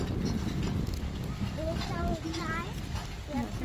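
Metal two-wheeled hand trolley rattling and clattering as it is pushed over rough, dry ground. A child's high voice calls out briefly in the middle.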